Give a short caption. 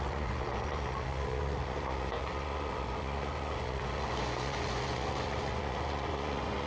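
Takeuchi TB235 mini excavator's diesel engine running steadily as the machine works its way down a steep dirt trail, with scattered clanks and knocks.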